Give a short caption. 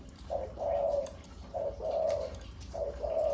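Caged spotted dove cooing.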